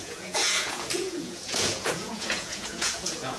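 Classroom background of students talking quietly among themselves, broken by several sharp knocks and paper sounds as slips are passed along the desks. The loudest knock comes about one and a half seconds in.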